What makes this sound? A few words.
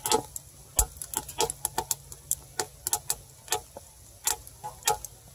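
wood fire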